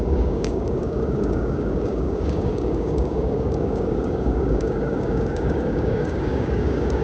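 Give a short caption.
Storm ambience: a steady low rumble of wind.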